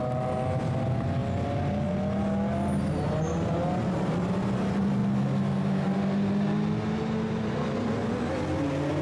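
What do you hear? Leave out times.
Several race car engines passing at speed, their pitch rising and falling through gear changes and overlapping as one car follows another.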